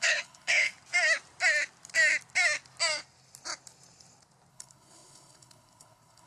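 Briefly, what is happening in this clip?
Northwestern crow cawing.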